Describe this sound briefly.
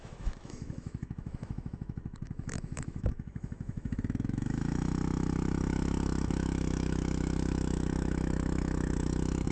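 GY6 150cc four-stroke single in a Honda Ruckus scooter, through a straight-pipe exhaust, idling with a fast pulsing beat and a couple of sharp clicks.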